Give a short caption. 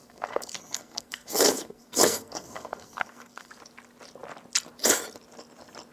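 Close-miked eating sounds: noodles from kimchi stew being slurped and chewed.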